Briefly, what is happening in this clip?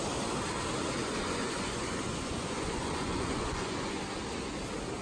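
Small waves breaking and washing up a sandy shore.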